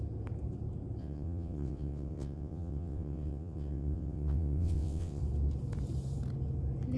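Car engine and road noise heard from inside the cabin while driving slowly: a steady low rumble that grows louder about four and a half seconds in, with a few light clicks.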